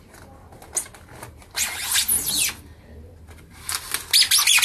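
Polystyrene foam shipping box being worked open, the foam lid rubbing against the base. There is a rasping scrape about two seconds in, then a run of loud, wavering, high-pitched squeaks near the end.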